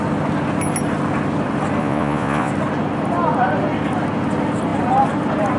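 Train station platform ambience: a steady background hum and noise, with faint, indistinct voices now and then.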